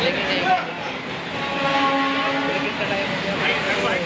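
Street crowd chatter, with a steady horn sounding once for about a second and a half in the middle.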